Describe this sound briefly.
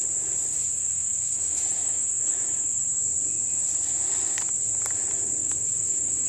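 Steady, high-pitched drone of insects, with footsteps and rustling through dry leaf litter and twigs. There are scattered light knocks and clicks.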